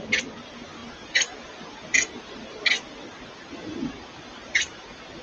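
Carolina wren giving short, sharp chip notes, six in a row, most about a second apart with one longer gap.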